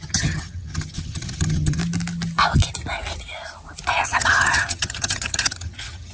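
Handling noise from a book being moved close to a phone's microphone: scattered clicks and rustles, a single knock a little under three seconds in, and a short rustle about four seconds in.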